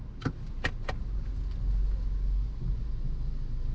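A Subaru's engine running steadily at idle, heard as a low rumble from inside the cabin, with a few sharp clicks in the first second.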